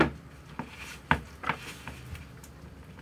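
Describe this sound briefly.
Hands working bread dough in a plastic bowl on a counter, with irregular small clicks and knocks.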